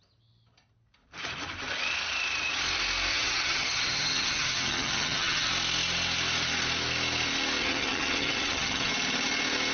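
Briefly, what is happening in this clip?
Cordless reciprocating saw cutting through a galvanized steel square-tube trailer tongue.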